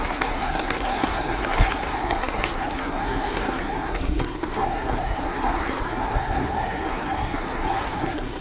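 Mountain bike coasting on a dirt trail: the rear hub's freehub buzzes with a steady high whine, over rolling tyre noise and small rattles and clicks from the bike. The whine glides down and stops about four seconds in as the rider pedals, comes back half a second later, and glides down again near the end.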